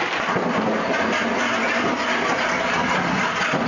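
A single-cylinder diesel engine being hand-cranked and running, a steady low drone that comes in about half a second in, over the hiss of heavy rain.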